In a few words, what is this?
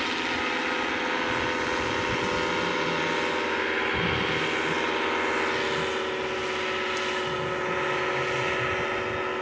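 paramotor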